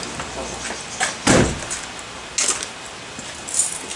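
Pickup truck cab door swung shut with a single heavy thump about one and a half seconds in, followed by a few lighter clicks.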